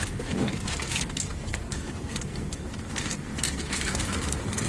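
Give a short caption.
Car running along a wet, rough road, heard from inside the cabin.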